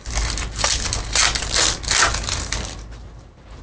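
Foil wrapper of a Topps Chrome Formula 1 Sapphire trading-card pack being torn open and crinkled by hand. A run of rustling tears, the loudest just past the middle, dying away near the end.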